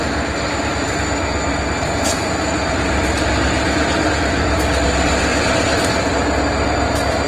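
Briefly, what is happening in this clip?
Diesel freight locomotives approaching and passing slowly, their engines rumbling and growing louder as they near, with wheels squealing on the rails.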